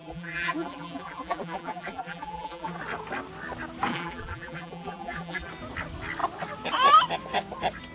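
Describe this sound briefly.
Flock of laying hens clucking and squawking.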